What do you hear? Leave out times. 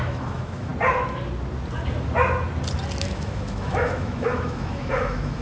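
Kittens mewing.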